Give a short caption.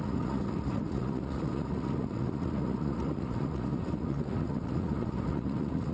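Steady wind rush and road rumble picked up by a handlebar-mounted GoPro Hero 2 in its housing as the bicycle rolls along a paved road.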